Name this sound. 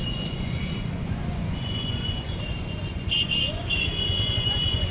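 motorcycle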